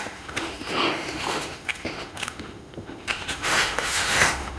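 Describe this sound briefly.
A man eating rice with braised pork belly and sauerkraut: chewing and biting with open mouth noises, and a few sharp clicks of wooden chopsticks against a stainless steel bowl.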